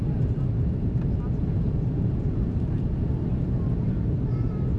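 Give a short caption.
Airliner cabin noise inside an Airbus A330-343: a loud, steady, low rumble of its Rolls-Royce Trent 700 engines and the airflow over the fuselage, heard from a window seat over the wing.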